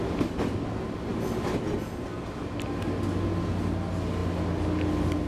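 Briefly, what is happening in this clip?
Onboard running sound of a JR 205 series 1000-subseries electric train: its DC traction motors under field-added excitation control hum steadily over the rumble of the running gear, with scattered clicks of the wheels over rail joints.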